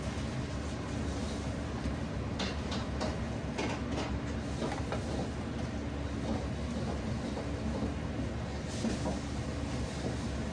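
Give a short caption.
Steady hum of kitchen machinery, with scattered sharp clinks of steel tongs and a spoon against a wire draining rack and steel tray as fried chicken pieces are lifted out, about a dozen in all.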